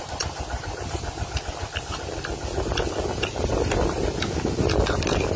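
Small cooked crabs being broken apart by hand and eaten: scattered sharp clicks and snaps of shell cracking, with chewing. A low wind rumble runs underneath on the microphone.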